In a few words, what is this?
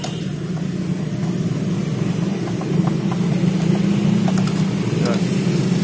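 motor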